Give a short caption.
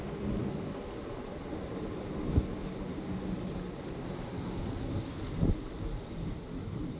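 Inside a moving city bus: steady engine hum and road noise, with a few sharp thumps from the cabin and body.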